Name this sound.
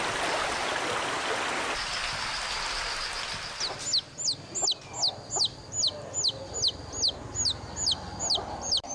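chick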